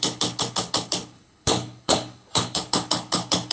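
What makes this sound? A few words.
spoon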